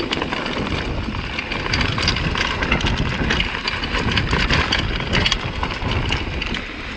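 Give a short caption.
Downhill mountain bike riding over rocks and dirt, heard from a bike-mounted camera: steady tyre rumble with a constant clatter of knocks and rattles from the bike, and wind buffeting the microphone.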